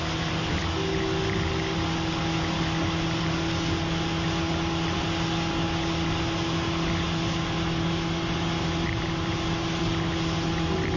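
Fishing boat's engine running steadily at cruising speed: a constant, loud drone under a steady hiss.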